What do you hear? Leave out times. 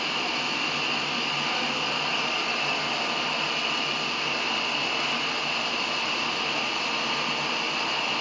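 Aquarium aeration running: a loud, steady hiss with no breaks, strongest in a high band, from the air supply bubbling through the live-fish tanks.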